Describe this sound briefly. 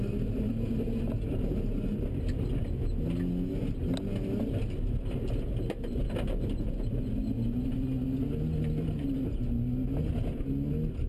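Mazda RX-7's 13B rotary engine, heard from inside the cabin, revving up and dropping back over and over through gear changes and throttle lifts under hard driving on dirt. Scattered clicks and knocks come through the car's body.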